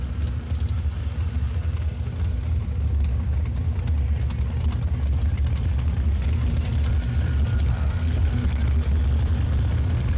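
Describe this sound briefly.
Mustang-bodied drag car's engine running very loud at the starting line.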